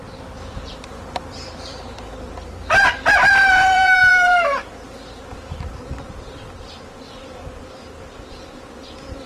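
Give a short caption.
Bees buzzing steadily around a tree crown.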